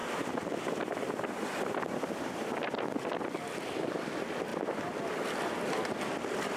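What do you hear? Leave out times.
Wind buffeting the microphone over the rush of choppy water from a moving boat, steady with scattered crackles.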